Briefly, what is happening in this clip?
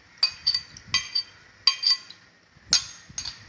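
Steel ladle clinking against a wire-mesh strainer and the rim of a steel mixer jar while the shake mixture is ladled and strained: about a dozen sharp, ringing metal clinks at uneven intervals.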